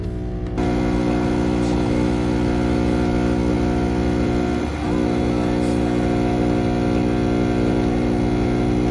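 Breville Barista Pro espresso machine's pump humming steadily while pulling a manual espresso shot. The hum steps up in loudness about a second in and dips briefly about halfway through.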